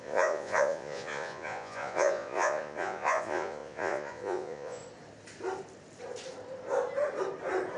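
Dogs barking over and over, a short bark every fraction of a second, thinning out briefly about halfway through.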